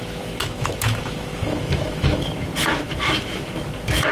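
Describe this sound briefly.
Knife cutting a peeled potato into chunks on a wooden chopping board.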